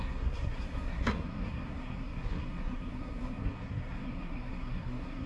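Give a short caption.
Siemens Combino tram running, heard from the driver's cab.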